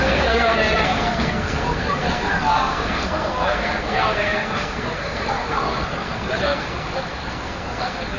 Zhongxiao W. Rd., Taipei - Soundwalk
Underground shopping street ground, from Station to Chongqing S. Rd. Binaural recordings, Sony PCM D50 + Soundman OKM II